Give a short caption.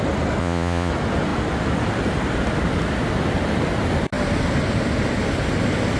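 Steady rushing noise of the flooded Neckar river, with wind on the microphone adding a low rumble.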